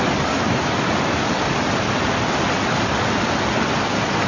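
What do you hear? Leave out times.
Floodwater rushing in a flash flood: a steady, even rushing noise that does not change.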